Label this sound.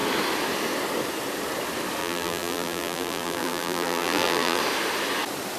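waves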